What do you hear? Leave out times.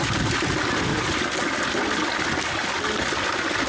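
Water gushing steadily from a makeshift standpipe's two outlets and splashing into plastic tubs.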